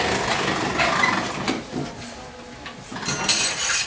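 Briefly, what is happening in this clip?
Hand-cranked pasta machine clattering as its crank is turned and a sheet of pasta dough is fed through the rollers.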